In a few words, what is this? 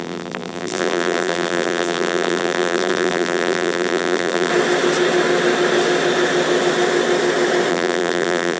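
motor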